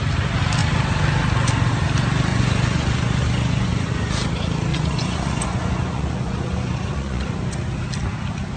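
Steady low rumble with a few faint, scattered clicks.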